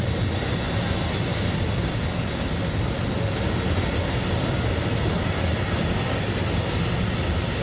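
Vintage steam-train passenger carriages rolling past along the platform: a steady, even rumble of wheels on rail.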